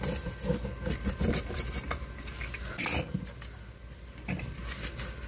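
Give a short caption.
Pizza cutter wheel rolling and scraping through toasted tortilla quesadillas on a wooden cutting board, with a handful of sharp knocks as the cutter and board are handled.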